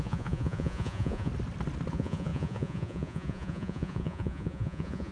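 A small sailing yacht's outboard motor running steadily at slow harbour speed, a rapid even low pulsing.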